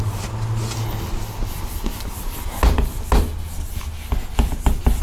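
A whiteboard being wiped with a sponge eraser: soft rubbing strokes, with two sharp knocks against the board a little past two and a half seconds in, about half a second apart, and lighter taps later.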